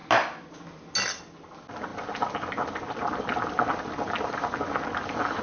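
A metal spoon strikes the plastic basin and pot four times, sharply, as chopped fish and herbs are scraped into a nonstick pot. About one and a half seconds in, a steady crackling sizzle starts from the pot heating on an electric coil burner.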